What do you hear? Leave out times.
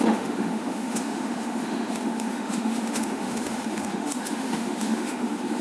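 Plastic basket-weaving wires being handled and bent in the hands: scattered light clicks and ticks.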